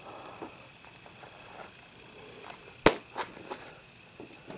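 A hardcover book being handled over a wooden display case: faint rustling, then one sharp knock about three seconds in, followed by a few light taps.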